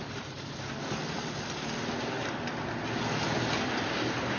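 A motor vehicle's engine running steadily, its sound growing somewhat louder about three seconds in.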